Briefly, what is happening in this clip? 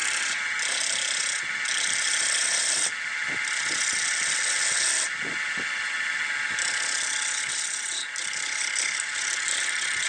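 Wood lathe running with a steady whine while a gouge cuts a spinning wooden disc. The cut is a loud hissing scrape that breaks off briefly again and again as the tool comes off the wood.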